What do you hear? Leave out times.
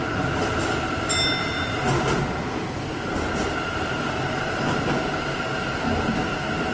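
Sendai Subway Tozai Line 2000 series linear-motor train running through the tunnel.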